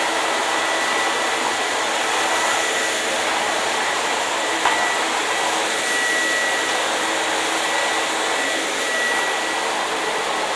vacuum cleaner, loft - vacuum cleaner, loft, cologne, volksgartenstr.10
vacuum cleaner, indoor recording, 1998. - project: "hasenbrot - a private sound diary"